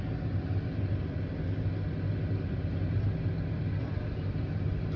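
Tractor engine running steadily at a constant pitch while the hydraulics turn a reversible plough over to shake the soil off its mouldboards.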